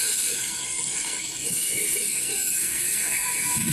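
Vertical CNC machining center milling a metal workpiece with an end mill: a steady high hiss with cutting noise, and a brief louder low rumble near the end.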